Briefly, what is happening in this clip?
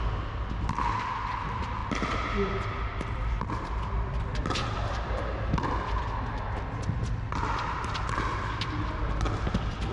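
Pickleball paddles striking a hard plastic pickleball during a rally.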